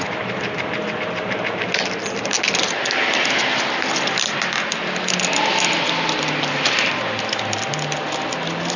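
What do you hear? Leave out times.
Hand tools undoing the bolts of motorcycle handguard mounts: scattered sharp metal clicks and light clinking and rattling of the tool and hardware.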